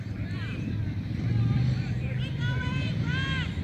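High-pitched shouts and calls, mostly in the second half, over a steady low rumble.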